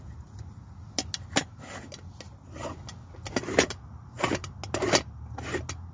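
Stovetop moka pot being screwed together by hand: a string of sharp metallic clicks and knocks as the top chamber is twisted and knocked onto the base.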